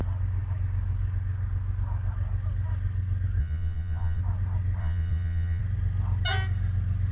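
Diesel locomotive of an Aurizon freight train approaching, its engine a steady low drone that grows slightly louder. About six seconds in comes one brief horn toot.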